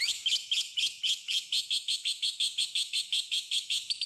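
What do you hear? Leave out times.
Fischer's lovebird calling: several short, shrill chirp bursts.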